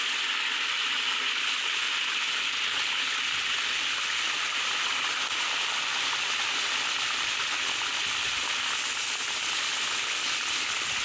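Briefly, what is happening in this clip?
Hot oil sizzling steadily around giant trevally steaks frying in an aluminium wok.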